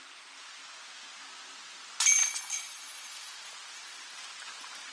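A thrown disc golf disc striking a metal disc golf basket about two seconds in: one sharp metallic clang that rings and fades over about a second.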